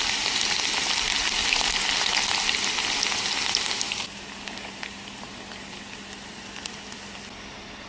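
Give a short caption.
Diced onions frying in hot oil in a pot.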